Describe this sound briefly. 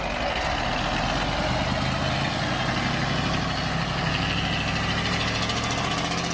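Diesel engine of a logging truck piled high with logs, working hard on a dirt track.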